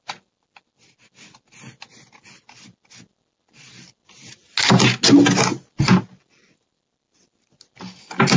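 Acrylic quilting ruler being slid and repositioned over flannel and a plastic cutting mat: a cluster of rustling scrapes about four and a half seconds in, a shorter one about three seconds later, and a light tap near the end.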